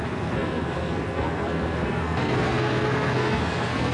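Tugboat diesel engines running with a low, steady drone. A rushing hiss joins about two and a half seconds in, and the sound gets slightly louder.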